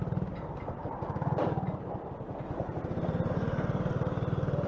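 Honda Genio scooter's small single-cylinder engine idling at a standstill, with one sharp click about one and a half seconds in.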